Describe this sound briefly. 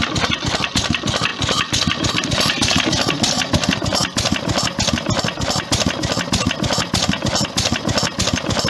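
Vintage single-cylinder stationary engine running steadily with an even, rapid beat of firing strokes.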